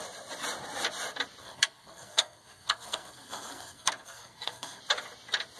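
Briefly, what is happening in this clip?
Irregular small metallic clicks and ticks as the 17 mm hex nut of a diesel exhaust gas temperature sensor is unscrewed by hand from the exhaust, fingers working the nut in a tight spot.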